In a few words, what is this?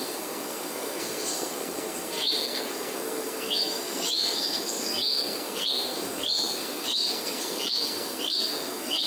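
bird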